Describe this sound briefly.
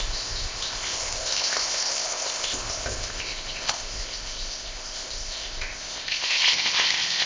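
Chapli kebabs deep-frying in hot oil: a steady sizzle with bubbling.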